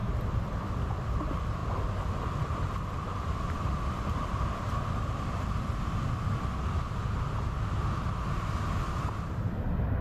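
Loud, steady rushing of a fast jungle river and nearby waterfall, with a strong low rumble under it. The high hiss thins out about nine and a half seconds in.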